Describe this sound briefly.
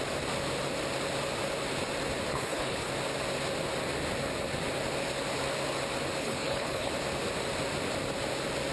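Electric motor and propeller of a 3 m RC plane running steadily in flight, heard from a camera mounted on board, under a loud rush of wind.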